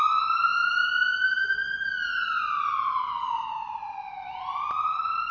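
A siren wailing: its pitch glides slowly up for about two seconds, falls over the next two and a half, then starts rising again near the end. A faint click about four and a half seconds in.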